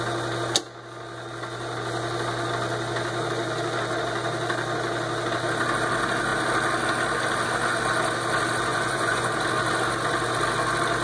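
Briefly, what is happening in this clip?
Vertical milling machine running steadily while an end mill cuts a flat on a small metal part held in an indexing fixture.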